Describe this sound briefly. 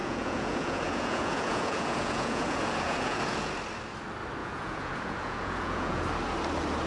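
City road traffic: cars and buses going past on a street, a steady rush of engines and tyres that swells and fades as vehicles pass.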